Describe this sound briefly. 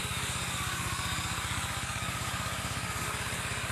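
Two-wheel walk-behind tractor converted into a land-clearing mower, its engine running steadily under load while it mows undergrowth.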